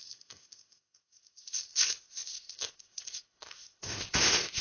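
Toy packaging wrapper crinkling and tearing in the hands as it is pulled open, in scattered short crackles with a louder burst of crinkling near the end.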